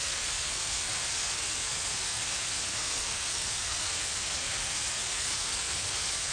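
Loud, steady television static hiss, an even white noise without change.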